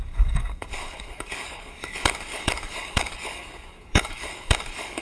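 Pistol firing six shots in two strings of three, the shots about half a second apart with a pause of about a second between the strings.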